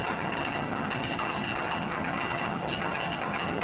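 Rice and beans being stirred in a steel frying pan with a metal spoon: repeated irregular scrapes and clinks of spoon against pan over a steady background hum.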